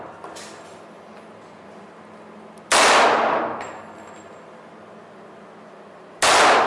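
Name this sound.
pistol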